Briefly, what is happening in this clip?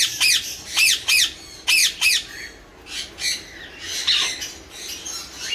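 Sun conures screeching: loud, shrill squawks repeated over and over.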